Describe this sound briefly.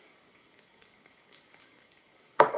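A few small knocks and clicks from handling at the fly-tying bench.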